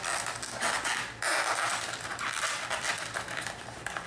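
Rustling, scraping and small plastic clicks of hands working inside a Ruroc Atlas 2.0 motorcycle helmet, pushing a headphone wire through behind the padded liner. The handling is loudest for about a second from about one and a half seconds in.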